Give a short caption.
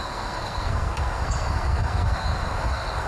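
Outdoor ambience.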